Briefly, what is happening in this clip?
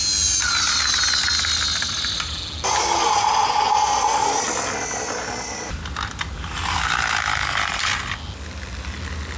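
Plastic toy trucks rolling across a tile floor, their wheels and gearing whirring in several short separate runs.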